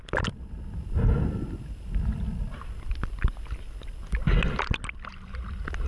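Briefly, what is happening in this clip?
Water rushing and gurgling around a camera held underwater, with scattered sharp clicks and knocks.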